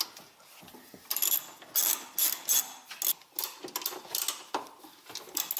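Hand ratchet with an extension clicking in short bursts of quick clicks, about one stroke every half second to a second, as 10 mm dash bolts are backed out.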